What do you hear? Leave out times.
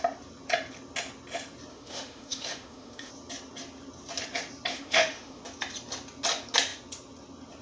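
A person gulping down a thick blended protein shake from a cup.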